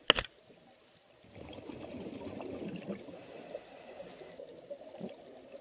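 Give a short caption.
Water bubbling and gurgling around a scuba diver in irregular bursts.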